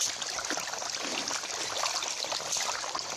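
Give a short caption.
A crowded school of Nile tilapia feeding at the water's surface, a steady patter of many small splashes and slurps.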